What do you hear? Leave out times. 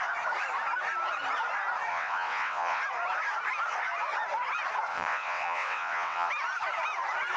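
A team of sled dogs barking and yelping all at once, a dense, loud, unbroken clamour of many overlapping voices: the excited noise of dogs eager to run as the team gets going.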